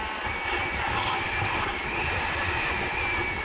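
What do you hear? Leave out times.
Wind buffeting an action camera's microphone during a tandem paraglider flight: a steady low rumble.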